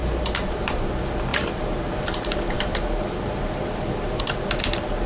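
Computer keyboard keys tapped now and then, scattered short clicks, some in quick pairs, over a faint steady hum.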